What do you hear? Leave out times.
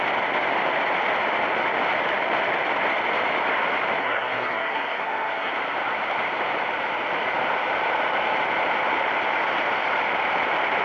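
Yamaha MX King motorcycle on the move.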